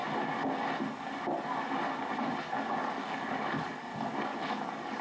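16mm film projector running, a steady mechanical rattle that carries on under the scene.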